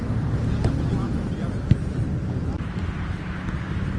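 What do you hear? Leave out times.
Outdoor football-pitch ambience.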